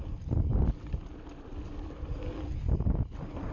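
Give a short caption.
Mountain bike riding fast down a dirt trail: wind buffeting the camera microphone over the rattle of the bike and frequent knocks as it hits bumps.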